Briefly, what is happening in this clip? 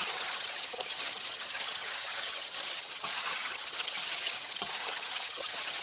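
Clear plastic food-prep gloves crinkling as hands toss shredded cabbage, carrot and herbs in a stainless steel bowl: a continuous rustle dotted with small ticks.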